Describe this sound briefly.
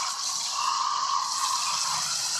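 Kitchen tap running into a stainless steel sink, the water splashing over a mesh dishwasher filter held under the stream.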